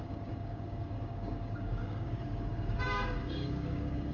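Steady low rumble of passing traffic, with a short vehicle horn toot about three seconds in.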